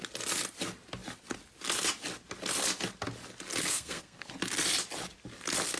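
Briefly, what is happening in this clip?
Fluffy white slime squeezed and kneaded by hand, crackling and crinkling in repeated squishy bursts.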